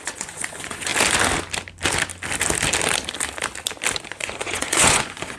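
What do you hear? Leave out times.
Plastic courier mailer bag crinkling and rustling as it is handled and pulled open to unpack the parcel, in uneven flurries.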